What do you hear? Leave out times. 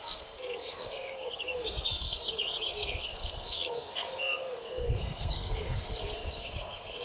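Many songbirds singing together, a dense overlapping chorus of chirps and trills.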